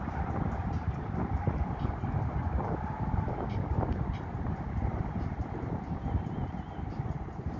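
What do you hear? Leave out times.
Jet engines of a Boeing 737-800 climbing away after a go-around, fading, their whine slowly falling in pitch over steady road traffic.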